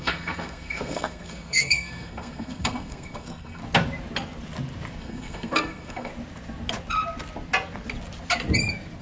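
Hand winch hauling a steam yacht's cradle up a slipway: irregular clicks and knocks about once a second, with a few short squeaks.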